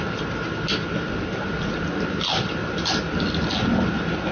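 A person chewing roast pork (lechon) with the mouth full. It makes a string of sharp crunches and wet mouth smacks at irregular intervals, the loudest about two seconds in.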